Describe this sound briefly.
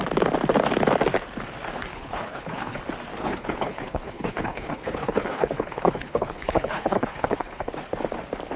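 Horses galloping: a dense clatter of hoofbeats mixed with the rumble of a stagecoach's wheels.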